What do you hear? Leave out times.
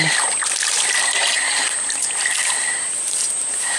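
A hooked small featherback (putak) splashing and thrashing at the surface of a pond as it is reeled in, in short irregular bursts.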